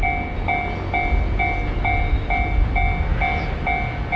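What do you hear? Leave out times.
Freight train rolling past on the rails with the EF67 electric banking locomotive pushing at the rear.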